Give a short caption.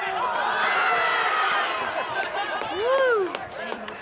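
Distant shouting and calling from players and spectators at a soccer match.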